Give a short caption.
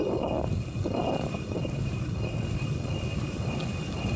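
Hand-turned stone quern grinding grain into flour: the upper millstone scraping and rumbling round on the lower one as it is turned by its wooden handle.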